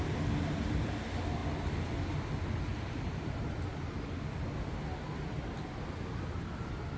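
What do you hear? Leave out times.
Steady city street traffic: cars and buses passing with a low rumble.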